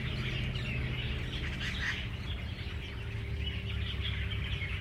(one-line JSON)
{"title": "豐田里, Taitung City - Birdsong and Train", "date": "2014-09-09 10:07:00", "description": "Birdsong, Traffic Sound, under the Bridge, Train traveling through, Very hot weather\nZoom H2n MS+ XY", "latitude": "22.76", "longitude": "121.09", "altitude": "60", "timezone": "Asia/Taipei"}